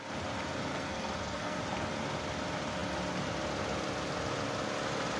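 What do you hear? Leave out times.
Skoda Fabia engine idling steadily with the bonnet open, while it is overheating.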